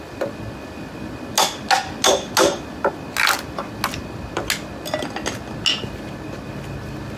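Hammer knocking on wood: four sharp strikes in quick succession about one and a half seconds in, then a few scattered, weaker knocks.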